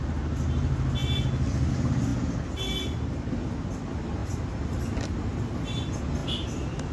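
Steady low rumble of background road traffic, with a few short high-pitched chirps.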